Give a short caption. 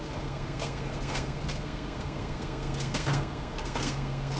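Small clicks and knocks of hands working the electrode on a thermocouple welder.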